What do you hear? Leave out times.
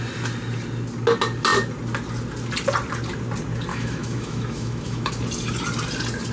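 Plastic scoop knocking and scraping in a slow cooker crock and against a plastic canning funnel and glass jar, with soup splashing into the jar.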